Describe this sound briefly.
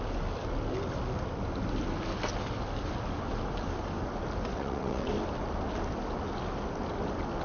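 Wind buffeting the microphone: a steady low rumbling rush.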